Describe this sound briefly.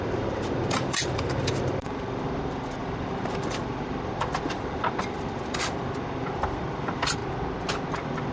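Scattered metallic clicks and clanks of sheet steel being handled and bent on a manual sheet metal brake, over a steady low shop hum.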